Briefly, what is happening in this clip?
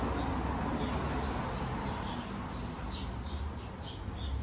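Small birds chirping in a rapid stream of short, high calls over a steady outdoor background.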